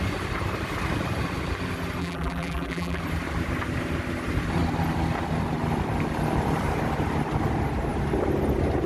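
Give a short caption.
Mitsubishi L300 van driving on the road, its engine running with road and wind noise heard from the cab through an open window.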